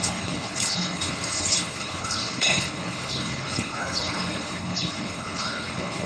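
Sipping fuchka water (pani) from a small glass bowl, with small wet mouth clicks and squeaks, and one sharp glass clink about two and a half seconds in. Faint chirps run behind.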